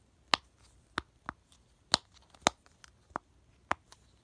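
Silicone bubbles of a simple dimple fidget toy pressed in and out by thumb, making about eight sharp clicking pops, roughly one every half second.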